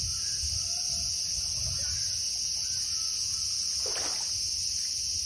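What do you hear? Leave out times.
A steady, high-pitched insect chorus that does not change.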